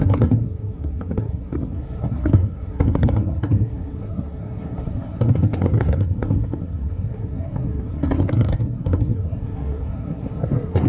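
Fireworks display: aerial shells bursting in barrages, clusters of sharp bangs and crackles over a continuous low rumble, a fresh volley about every two to three seconds.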